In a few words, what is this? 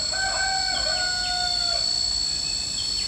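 rooster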